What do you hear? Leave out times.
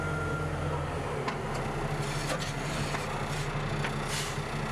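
Eight-wheeled armoured personnel carrier's engine running as it drives, loudest and densest from inside the cab.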